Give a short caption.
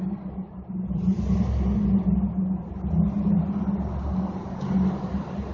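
A 1994 Cadillac DeVille's 4.9-litre V8 running through its stock exhaust, its muffler cracked on top, as the car drives up through a concrete parking garage.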